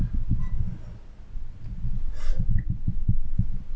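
Irregular dull, low thumps and rumble from handling a motorcycle fork in a bench vise while its heated inner tube is unscrewed from the fork foot, with a brief scrape about two and a half seconds in.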